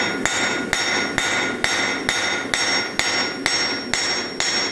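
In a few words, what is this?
hammer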